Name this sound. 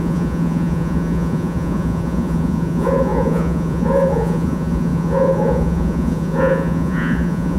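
animal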